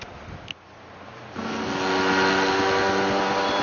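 Motor vehicle engine running close by: a steady, many-toned droning hum that comes in suddenly about one and a half seconds in and holds loud to the end.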